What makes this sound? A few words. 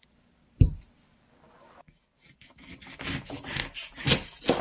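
plastic bag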